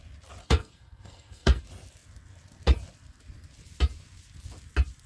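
Five sharp, heavy blows struck about one a second, steady and evenly spaced: a hand tool striking repeatedly during building work.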